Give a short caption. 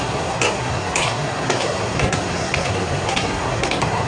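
Hard-soled shoes clicking on concrete.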